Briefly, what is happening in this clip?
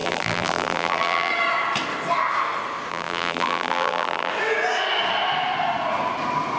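Ice hockey rink sounds: indistinct shouting voices mixed with repeated thuds and slams of pucks and players hitting the boards, in a large reverberant arena.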